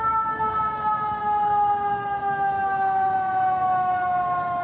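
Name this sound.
siren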